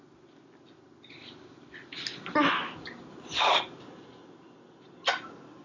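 A toddler making two short, loud vocal sounds about a second apart, followed near the end by a single sharp click.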